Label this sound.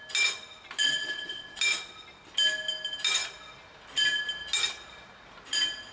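crossing bell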